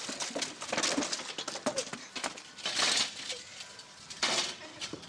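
Bottled drinks, juice boxes and snack packets clattering and tumbling onto artificial grass as a metal-framed glass-top table is tipped over, in several separate bursts.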